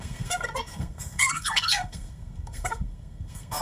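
Young women laughing in high-pitched squeals, in several short bursts. The longest and loudest comes about one and a half seconds in and falls in pitch.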